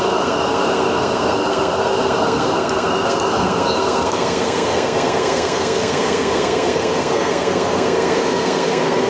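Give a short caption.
R62 subway train running through the tunnel, heard from inside the car: a steady rumble of wheels on rail with a held hum underneath.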